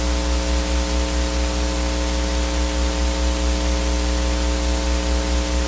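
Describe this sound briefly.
Steady electrical mains hum, with a ladder of buzzing overtones and an even hiss over it, and no voice coming through: only the hum and hiss of the sound system or recording chain are heard.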